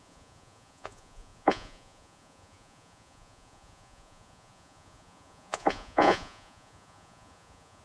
Lithuania, Utena, tree
singing trees in oakwood
2 December